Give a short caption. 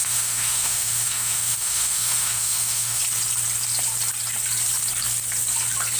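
Two split fish frying in hot oil in a metal pan.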